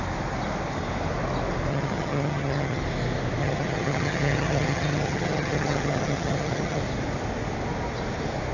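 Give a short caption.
Steady traffic noise from cars and motorcycles on a busy city road.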